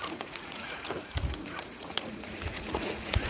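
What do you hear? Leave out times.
Dry grass rustling and crackling under paws and footsteps as the dogs and walkers move through it, faint and intermittent.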